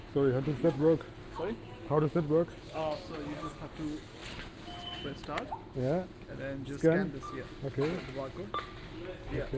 Magdalen Str., Oxford - supermarket, closing time
supermarket, near closing time, clean up, had to ask how the self service cash point works
(Sony D50, OKM2)
Oxford, Oxfordshire, UK, March 2014